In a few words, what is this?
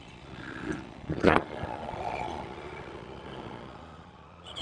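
motorcycle engine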